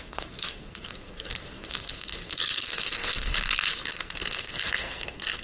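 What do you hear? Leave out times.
Foil trading-card pack wrapper being torn open and crinkled by hand, in irregular crackling spells.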